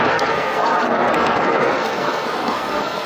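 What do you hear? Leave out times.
Thunder from a nearby lightning strike.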